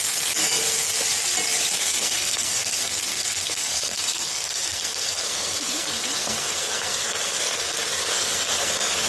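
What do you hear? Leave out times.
Shredded cabbage and onion sizzling in a metal wok, stirred with a metal spatula that scrapes and clicks against the pan now and then over a steady frying hiss.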